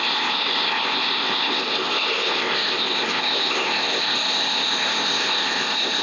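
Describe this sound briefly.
Tractor diesel engines running hard with a steady mechanical rattle, working under load as one tractor on cage wheels tries to tow another out of deep mud.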